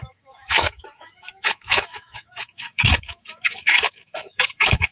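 A goat kid sucking milk from a feeding bottle's teat: a run of short, irregular smacking clicks, several a second, starting about a second in.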